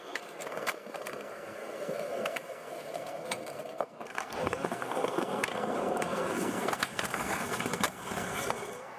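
Skateboard wheels rolling on smooth concrete, a steady rolling rumble, with scattered sharp clicks and knocks from the board hitting the ground. The sound breaks briefly about halfway and then runs on fuller and lower.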